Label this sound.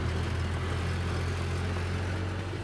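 UTV engine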